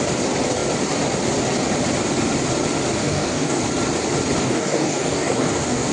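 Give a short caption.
Buckwheat hulling and separating machinery running steadily: a dense, unbroken mechanical noise with a thin high whine on top.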